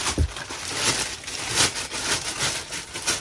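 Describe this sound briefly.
Clear plastic bag crinkling and rustling irregularly as it is handled and pulled off a bait boat.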